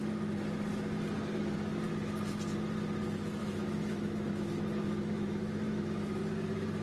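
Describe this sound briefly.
Boat engine running at steady revs as the boat moves along.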